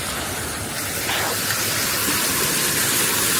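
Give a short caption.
Steady rushing wash of sea surf and wind, with a low rumble of wind on the microphone.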